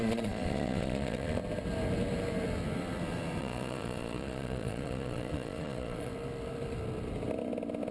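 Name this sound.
dirt bike engine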